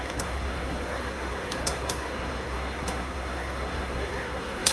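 Small, sparse metallic clicks as the tip of a can opener pries the thin retaining clip out of a Gerber MP600 multi-plier's handle, the clearest click near the end.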